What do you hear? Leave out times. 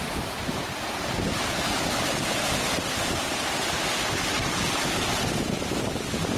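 Water rushing and splashing as a sailing ship's bow cuts through open sea, under heavy wind buffeting on the microphone.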